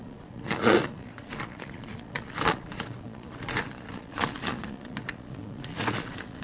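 Paper and plastic shipping packaging rustling and crinkling as it is handled, with a few sharper crackles scattered through.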